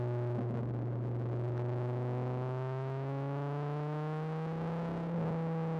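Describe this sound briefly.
Dodge Viper RT/10's 8.0-litre V10 engine under way on track, heard from inside the cabin.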